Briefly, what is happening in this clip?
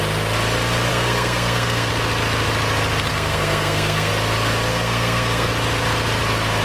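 Kohler Magnum 20 small engine running at a fast idle while its carburetor is adjusted.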